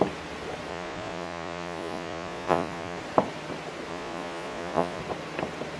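A handful of sharp, irregular clicks and taps from a screwdriver turning a stainless machine screw and washer into a well nut in a plastic kayak hull, over a steady low hiss.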